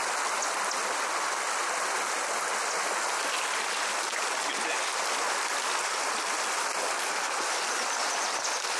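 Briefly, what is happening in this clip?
Small mountain creek running over cobbles: a steady rushing of water.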